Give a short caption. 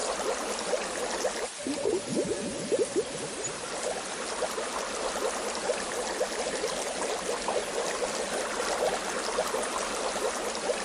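Bath water bubbling and gurgling steadily, with many small bubbles popping.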